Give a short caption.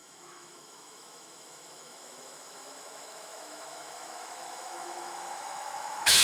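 Large circular firewood saw on a DC motor.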